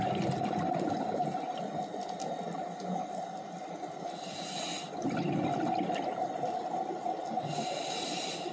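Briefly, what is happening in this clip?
Scuba diver breathing underwater through a regulator.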